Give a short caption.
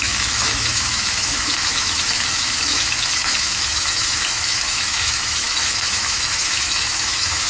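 Diced pork sizzling steadily as it fries in a steel wok on a gas burner.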